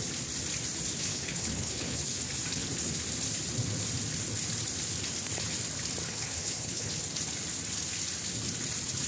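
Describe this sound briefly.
Steady heavy rain during a thunderstorm, a continuous even hiss, with a low rumble of thunder rising and falling beneath it.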